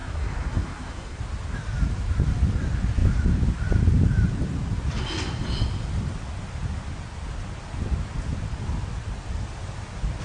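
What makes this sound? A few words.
wind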